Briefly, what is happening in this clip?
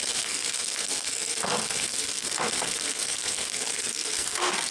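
Fried rice with beef, egg, peas and carrots sizzling and crackling in a hot wok over a gas burner.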